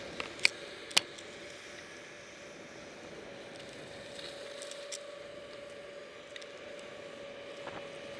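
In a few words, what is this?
skis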